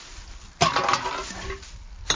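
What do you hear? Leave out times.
Empty glass bottles and aluminium drink cans clinking and clattering irregularly as they are handled in a heap of recyclables.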